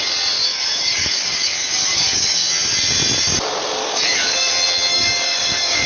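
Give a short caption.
Makita plunge-cut circular saw on a guide rail cutting oak strips, a steady dense whine and rasp.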